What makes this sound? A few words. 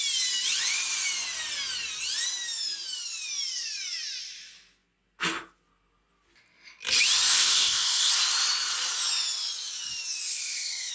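power tool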